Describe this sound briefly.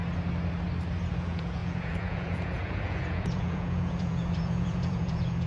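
Outdoor ambience: a steady low hum under an even background noise.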